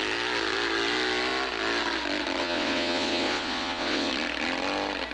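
Hillclimb dirt bike's engine revving hard as it climbs a steep dirt slope, its pitch rising and falling as the throttle is worked and the rear wheel digs for grip.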